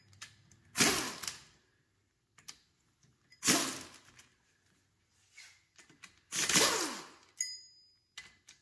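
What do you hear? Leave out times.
Pneumatic impact wrench backing out the 5 mm Allen bolts on a Subaru EJ25 cylinder head's cam cap.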